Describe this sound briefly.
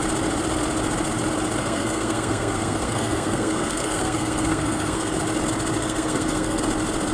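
Steady machine-like hum with a constant low tone and an even hiss, unchanging throughout, with no distinct strokes or clicks.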